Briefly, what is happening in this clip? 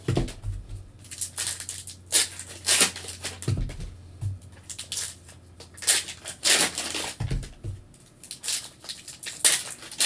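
Foil Upper Deck Trilogy hockey-card pack being torn open and crinkled by hand, with cards rustled and set down on a table in a few dull thumps.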